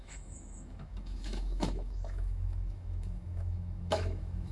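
Plastic parts of a Powershot Tennismash 2 tennis ball machine knocking and clicking as its hopper is handled and raised during setup: a few separate knocks, the sharpest near the end, over a steady low hum.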